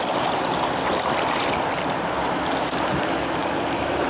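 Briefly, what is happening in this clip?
Fast river current rushing and splashing around an open canoe's hull, heard from on board.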